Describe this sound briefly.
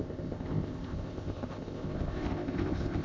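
Automatic car wash heard from inside the car's cabin: rotating cloth brushes scrub across the windshield and body over the steady rumble of the wash machinery.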